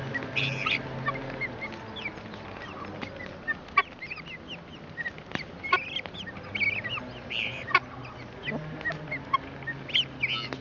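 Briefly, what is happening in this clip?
Young helmeted guineafowl feeding in a flock, giving many short, sharp calls and clicks scattered irregularly throughout.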